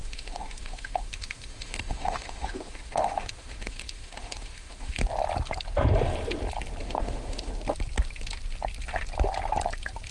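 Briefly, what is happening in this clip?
Underwater sound through a submerged camera: water gurgling and sloshing with many scattered sharp clicks and crackles. Several louder bubbling surges come and go.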